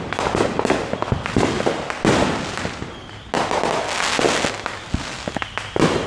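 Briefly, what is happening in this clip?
Fireworks going off without a break: many sharp bangs and crackling bursts, overlapping at irregular intervals.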